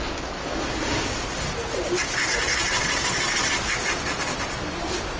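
Pencil scratching on paper in a run of rapid shading strokes, loudest from about two to three and a half seconds in; faint.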